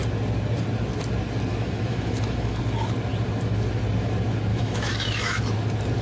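Metal spoon scraping thick canned chili out of a tin can and into a stainless steel pot: a few faint clicks, then a louder scrape about five and a half seconds in. A steady low hum runs underneath.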